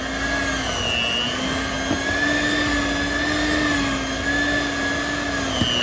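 Electric mixer running steadily, its beater working through thick frosting. The motor hum wavers slightly up and down in pitch, with a small tick about one and a half seconds in and another near the end.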